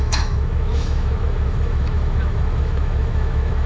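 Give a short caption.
Heavy truck engine idling steadily close by, a loud, even low drone with a fast regular pulse.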